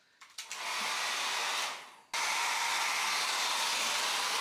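Handheld hair dryer blowing with a steady hiss. It starts about half a second in, drops away just before the two-second mark, then comes back on abruptly and runs steadily.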